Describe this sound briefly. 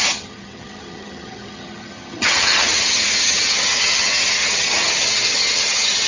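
Compressed-air spray gun spraying paint: a loud hiss that starts and stops with the trigger.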